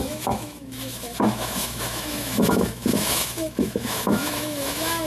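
Breakable bowls being handled and taken out of a plastic bag: the bag rustles and the bowls give a handful of sharp knocks and clinks, with a quick cluster of them about two and a half seconds in.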